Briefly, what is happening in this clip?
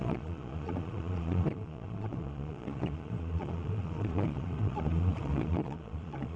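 Car interior noise while driving on a snow-covered road: the engine and tyres running steadily.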